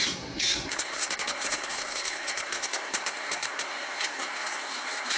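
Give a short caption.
Aerosol can of self-etch zinc weld-through primer spraying onto sheet metal.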